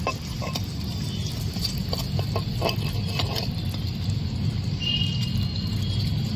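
A small metal spatula stirs thick gravy in a miniature steel pot set over a small wood fire, giving scattered light clicks and scrapes. A low steady rumble runs underneath.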